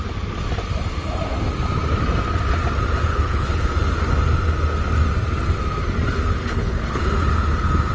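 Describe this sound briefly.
Motorcycle riding at a steady pace: a constant engine drone with a steady whine, and wind rushing over the microphone.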